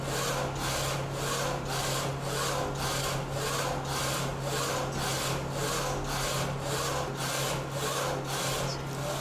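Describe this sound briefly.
WER E3055UV desktop UV flatbed printer printing.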